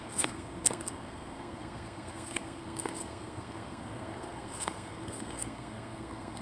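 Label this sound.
tarot cards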